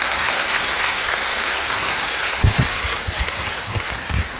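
Audience applauding, the clapping thinning out toward the end, with a few dull thumps a little over halfway through.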